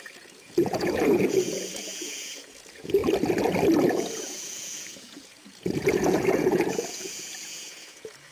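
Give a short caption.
Scuba diver breathing through a regulator underwater.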